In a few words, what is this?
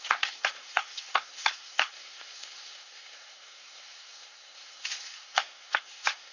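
chopping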